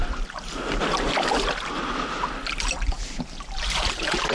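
Water splashing in irregular bursts as a hooked carp thrashes at the surface and a landing net is dipped into the water, the sharpest splashes coming near the end.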